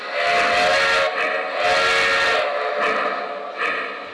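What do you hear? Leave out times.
O gauge model three-truck Shay steam locomotive's onboard sound system.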